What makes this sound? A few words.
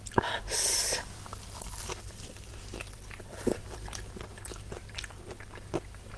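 chewing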